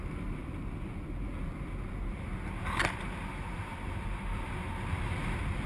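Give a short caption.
Steady rush of air over a GoPro's microphone as a paraglider flies.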